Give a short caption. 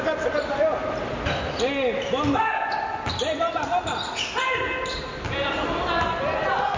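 Basketball bouncing repeatedly on an indoor court during a game, with players' voices calling out across a large hall.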